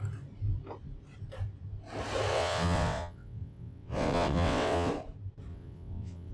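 Wooden router carriage of a plywood cylinder-making jig slid along its wooden rails and back, two rubbing swishes of about a second each with the second the louder. A few light clicks come before them.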